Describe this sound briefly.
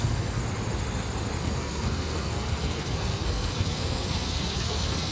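River water running over shallow rocky riffles, a steady rush.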